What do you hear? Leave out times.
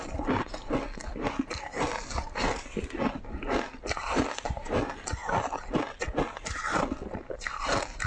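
Ice being chewed close to a clip-on microphone: a continuous run of rapid, loud crunches.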